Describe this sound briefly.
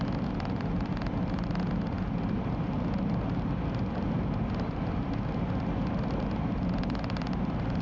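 Steady running noise of a local train at speed, heard from inside the carriage: a loud, even rumble of wheels on rails with a low hum underneath.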